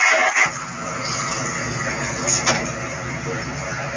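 Voices and noise from a group cut off abruptly about half a second in, giving way to the steady low rumble of cars driving along a road, with a single sharp click partway through.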